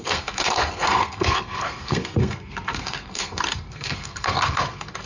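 Clear plastic wrapping crinkling and rustling in irregular crackles as it is pulled off a frozen chicken joint in a foil tray.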